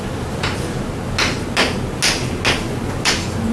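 Chalk clicking against a chalkboard as short strokes are written, about six sharp clicks at uneven intervals starting about half a second in.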